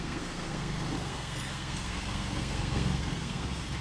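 A low, steady hum with no clear events.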